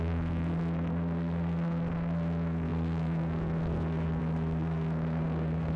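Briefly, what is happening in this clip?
Model airplane's motor and propeller heard loudly from a camera mounted on the plane, a steady droning hum at nearly constant pitch in cruise.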